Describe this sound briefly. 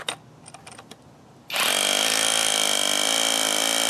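Avhrit cordless hammer drill hammering a masonry bit into bricks mortared together, to break them apart.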